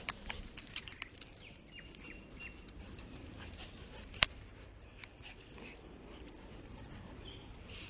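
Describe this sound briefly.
Border Collie and Golden Doodle puppy playing tug with a cloth tracksuit, with scattered short dog noises, scuffles and knocks, over a steady low rumble. Birds chirp in the background.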